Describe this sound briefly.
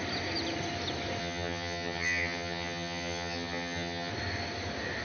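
WAG-9 electric locomotive running slowly on the track, a steady rumble with a thin steady whine and some wheel squeal, fading slightly as it moves away. A bird calls several times, briefly each time.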